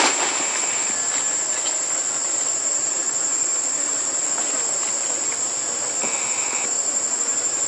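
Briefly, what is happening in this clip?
Steady high-pitched trilling of an insect chorus, unbroken throughout, with a few faint clicks.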